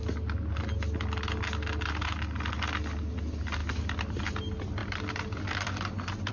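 Irregular light clicks and rattles with no speech, over a steady low hum of supermarket refrigerated display cases.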